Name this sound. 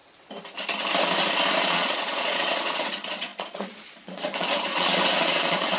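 sewing machine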